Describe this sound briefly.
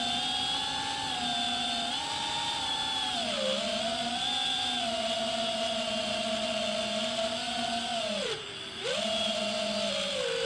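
FPV freestyle quadcopter's motors and propellers whining, the pitch rising and falling constantly with the throttle.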